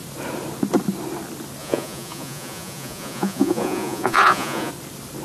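Soft handling noises of hands working fishing tackle and groundbait: small rustles and light clicks, then one sharp knock about four seconds in, the loudest sound.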